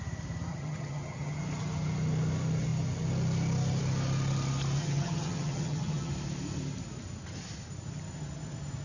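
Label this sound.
engine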